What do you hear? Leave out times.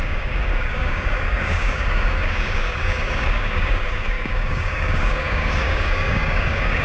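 Sport motorcycle riding at low speed, its engine running steadily under heavy wind rumble on the camera's microphone.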